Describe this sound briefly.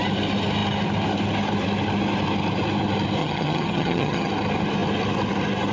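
Rice combine harvester engine running steadily under load.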